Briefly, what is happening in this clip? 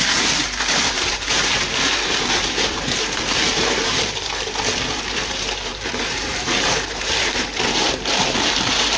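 Aluminium foil crinkling and crackling as it is folded and wrapped by hand.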